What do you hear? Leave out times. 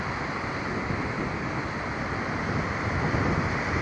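Steady rush of a waterfall.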